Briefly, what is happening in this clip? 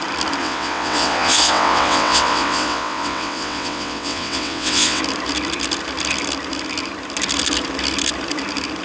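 A bicycle rolling along a road, with a steady tyre hum and irregular sharp rattles and knocks as it goes over bumps.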